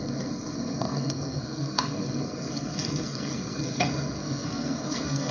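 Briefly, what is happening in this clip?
A wooden spoon scraping and tapping a ceramic bowl and a nonstick frying pan as chili oil is scraped into the pan, a few light sharp taps over a steady low hiss.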